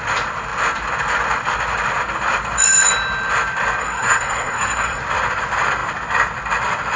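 H0-scale Zugspitzbahn rack-railway locomotive model running on its track, its small DC motor humming under the running sounds of its ESU LokSound 5 sound decoder. About two and a half seconds in, a single bell-like ringing tone sounds and fades away.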